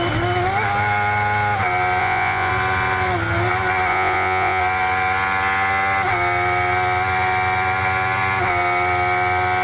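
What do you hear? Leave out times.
Silver Car S2 race car engine heard from inside the cockpit, pulled hard uphill: the engine note climbs through each gear and drops sharply at each gear change.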